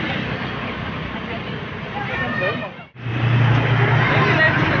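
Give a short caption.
Busy street: a car drives past close by over the chatter of people walking.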